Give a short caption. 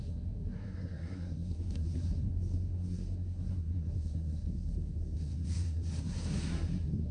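TP&W 3440 diesel locomotive's engine running with a low, steady rumble that grows louder as it approaches.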